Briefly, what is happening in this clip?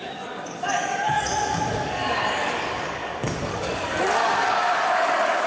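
Futsal ball kicks and bounces on a wooden sports-hall floor, with players' and spectators' shouting voices echoing in the large hall.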